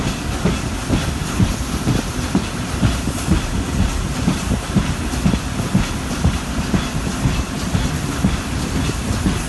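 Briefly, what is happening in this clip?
Riding inside a moving passenger railroad coach: a steady low rumble of the running gear.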